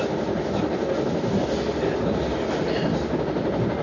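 Steady rumble of an NJ Transit MultiLevel coach running at speed over the rails, heard from inside the passenger cabin.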